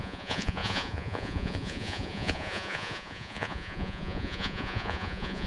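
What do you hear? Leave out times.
Trek mountain bike descending a forest trail: tyres rolling over dirt and leaves, with frequent short rattles and knocks from the bike as it goes over bumps.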